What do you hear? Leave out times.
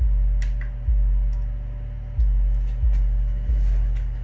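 A steady low 50 Hz test tone driven through the Elektra α1100.5 amplifier's sub channel into 4 ohms while its power is measured.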